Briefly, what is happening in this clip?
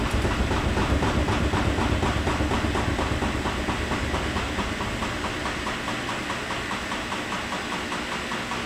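Front-loading washing machine running a wash, its drum turning with water and laundry inside.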